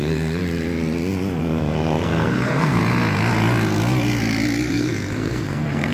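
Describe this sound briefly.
Motocross bike engines revving around the track, their pitch rising and falling again and again as the riders accelerate and shift through the gears.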